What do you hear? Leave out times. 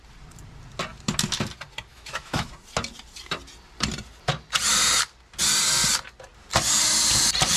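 DeWalt cordless drill/driver removing screws from a plastic blower housing and its motor. It runs in repeated short bursts, each speeding up and winding down, with clicks and clatter of screws and parts being handled between bursts.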